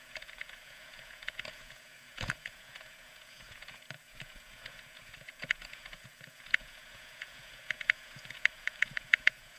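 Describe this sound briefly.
Downhill mountain bike clattering over a rough dirt trail: a constant rapid rattle of clicks and knocks from the bike's parts, with a few heavier thumps from bumps.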